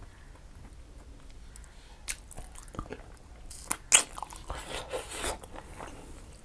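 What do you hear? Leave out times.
Close-miked chewing and biting of mouthfuls of rice and pork leg curry eaten by hand, with irregular wet mouth clicks and smacks.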